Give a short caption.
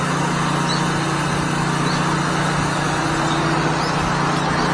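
Steady low engine hum running throughout.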